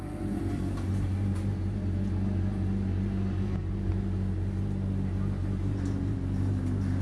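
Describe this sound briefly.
Motorcycle engine running at a steady pitch.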